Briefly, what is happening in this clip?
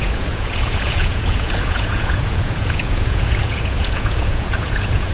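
Kayak paddle dipping and splashing in the water, with small waves lapping at the hull, over a steady low rumble.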